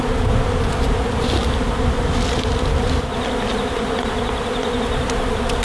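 A swarm of honey bees buzzing in a steady, unbroken hum as they fly around and cluster on a swarm box, many bees in flight at once.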